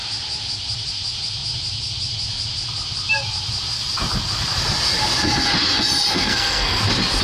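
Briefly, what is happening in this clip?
Freight train of container wagons passing close by: a steady high hiss of rolling wheels.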